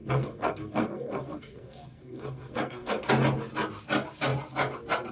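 Scissors cutting through cotton wax-print fabric, a quick run of crisp snips about three or four a second, pausing briefly after about a second and a half before the snipping starts again.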